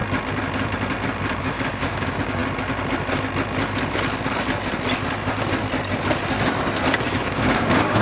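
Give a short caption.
Snowmobile engines running after a cold start.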